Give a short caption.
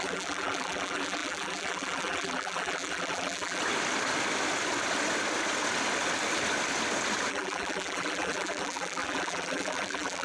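Shallow river water rushing and gurgling over rocks in a small rapid: a steady, even rush.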